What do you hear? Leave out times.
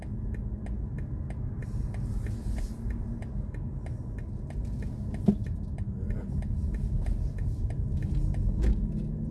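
Low, steady road and tyre rumble of a BMW i4 M50 electric car driving, with no engine note.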